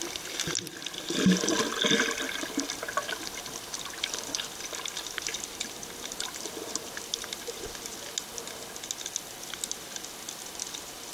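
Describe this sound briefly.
Muffled underwater sound from a camera below the surface: a low crackle with scattered small clicks.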